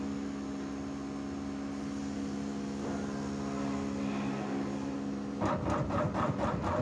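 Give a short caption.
A CNC wood router running.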